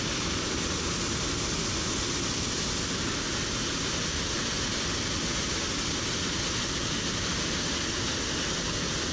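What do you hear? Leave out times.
Steady rush of a waterfall pouring into a rocky pool, with the fast stream below it.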